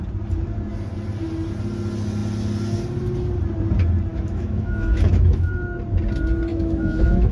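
Tigercat 822 feller buncher's diesel engine and hydraulics running, heard from inside the cab, with a hydraulic whine that rises and falls as the boom and head move. About four and a half seconds in, a machine warning beeper starts, beeping roughly three times every two seconds.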